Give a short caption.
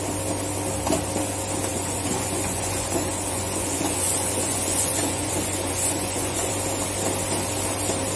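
Plastics-plant machinery running with a steady low hum, a higher whine and a hiss.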